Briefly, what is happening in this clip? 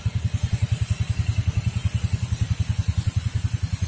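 A small engine running steadily, with an even, rapid low thumping.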